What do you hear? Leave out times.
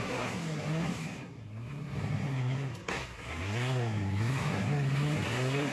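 Modified off-road 4x4 engine revving hard over and over.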